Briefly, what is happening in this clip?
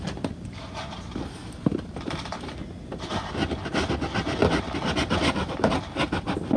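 Scissors snipping and scraping at the top of a packaging bag, with the bag crinkling; the scissors are dull and barely cut. Faint.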